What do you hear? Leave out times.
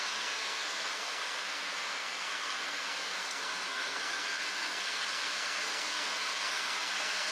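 Class 142 Pacer diesel railbus moving through the station, its underfloor diesel engine running with steady wheel and rail noise.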